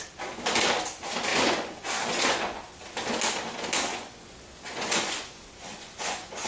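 Brown paper bag rustling and crinkling in a string of irregular bursts, about two a second, as a Bengal cat moves and plays inside it.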